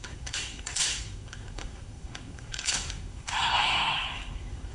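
Hard plastic clicks and clacks as the purple Zombie Raise Buckle is unclipped from a DX Magnum Shooter 40X toy gun, the sharpest about a second in, then a brief rubbing scrape a little past halfway.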